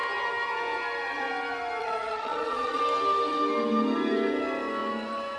Südviertel, Essen, Deutschland - essen, philharmonie, alfred krupp concert hall, orchestra rehearsal
Im Alfred Krupp Saal der Philharmonie Essen. Der Klang einer Probe des Sinfonieorchesters Teil 1.
Inside the Alfred Krupp concert hall. The sound of a rehearsal of the symphonic orchestra.
Projekt - Stadtklang//: Hörorte - topographic field recordings and social ambiences